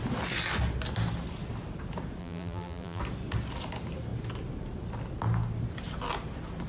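Paper domino cards being slid and set down on a woven bamboo mat: a short rustling swish near the start, then scattered light taps and clicks.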